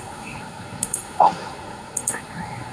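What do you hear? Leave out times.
Computer mouse clicking.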